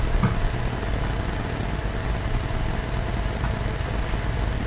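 Steady low background hum and hiss from the recording setup, with a couple of faint mouse clicks, about half a second in and near the end.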